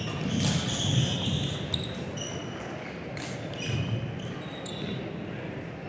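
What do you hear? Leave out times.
Badminton play on a hall court: a few sharp racket strikes on the shuttlecock and many short high squeaks of shoes on the court floor, over a low murmur of voices.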